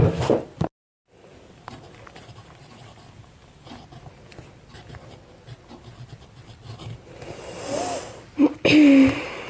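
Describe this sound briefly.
Pencil writing on paper, faint scratching strokes on a notebook.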